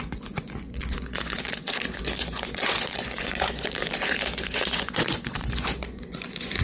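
Foil Yu-Gi-Oh booster pack wrapper crinkling and tearing as it is opened by hand: a dense run of crackles that thins out near the end.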